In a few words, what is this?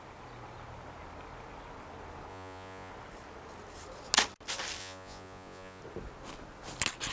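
camera handling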